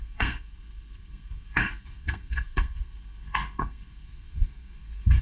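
Spatula knocking and scraping against a non-stick frying pan while stirring a curry spice mixture: a string of separate sharp knocks, the loudest about a half and one and a half seconds in.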